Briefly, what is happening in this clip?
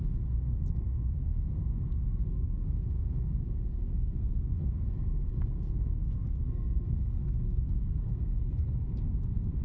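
Steady low rumble inside the passenger cabin of an Italo Alstom AGV (ETR 575) high-speed train running at speed, with a faint steady whine above it.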